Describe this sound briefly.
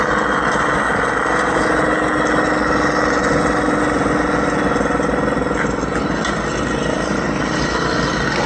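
Yamaha TT-R dirt bike's single-cylinder four-stroke engine running as the bike rides around, a steady hum whose pitch drifts a little with the throttle.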